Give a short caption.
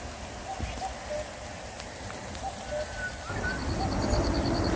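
Small songbirds chirping with short, repeated high notes over a low, rumbling outdoor background.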